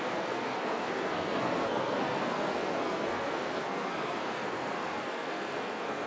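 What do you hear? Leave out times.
Sea of Japan surf breaking and washing up a flat sandy beach.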